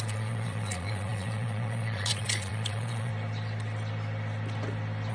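A steady low hum throughout, with a few sharp, crisp clicks about two seconds in as green mango is peeled by hand and chewed.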